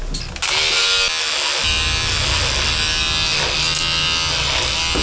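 A faint steady electric buzz with a low hum, after a brief louder whirr about half a second in.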